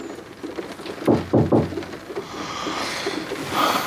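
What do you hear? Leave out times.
Three quick knocks on a wooden door.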